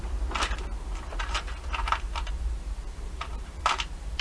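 Irregular light clicks and taps of small metal parts and tools being handled at a workbench, around ten in a few seconds, over a steady low hum.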